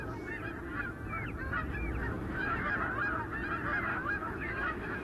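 A flock of geese in flight honking, many short calls overlapping in a continuous chorus.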